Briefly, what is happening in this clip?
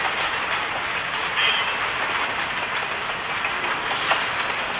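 Freight cars rolling past on steel wheels: a steady rolling noise of wheels on rail, with a few short clicks as the cars go by.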